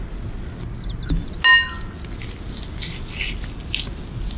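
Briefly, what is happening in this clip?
Latex-gloved hands squeezing and pressing sticky cooked rice into a ball.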